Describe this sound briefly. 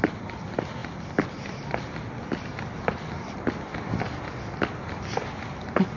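Footsteps of a person walking on a concrete sidewalk.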